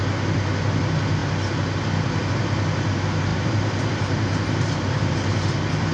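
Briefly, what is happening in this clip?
Heavy diesel engines of a Volvo EC950E large crawler excavator and a Caterpillar 772G haul truck running steadily at work, a deep even drone with no break as the excavator loads the truck.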